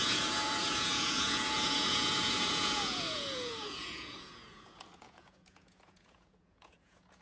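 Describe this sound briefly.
Bagged upright vacuum cleaner running on a thin rug with a steady whine.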